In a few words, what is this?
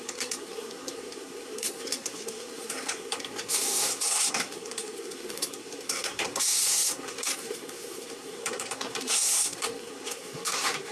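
cordless drill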